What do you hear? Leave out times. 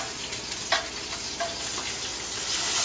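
Pork belly sizzling as it fries.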